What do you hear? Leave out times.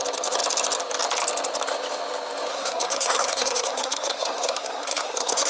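Small hand ratchet clicking in quick runs, stroke after stroke, as a socket drives a threaded bushing into a plastic intake manifold.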